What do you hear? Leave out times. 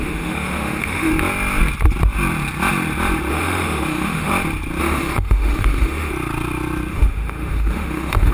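Enduro dirt bike engines running and revving up and down in short bursts as the bikes pick their way over rocks.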